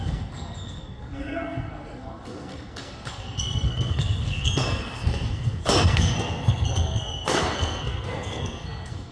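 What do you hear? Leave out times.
Badminton doubles play on a wooden indoor court: sharp racket strikes on the shuttlecock and thudding footsteps, with short high squeaks among them, in a large hall.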